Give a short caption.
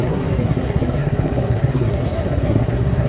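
Miniature railway locomotive's small engine running steadily, with a low even hum.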